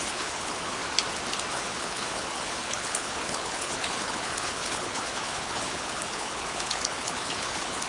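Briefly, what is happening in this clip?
Steady rain falling, with many scattered sharp ticks of single drops striking close by.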